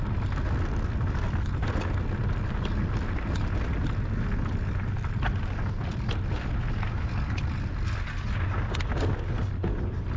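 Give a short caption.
Wind rumbling on the microphone of a mountain bike rider's camera at speed, with scattered knocks and rattles from the bike over rough ground.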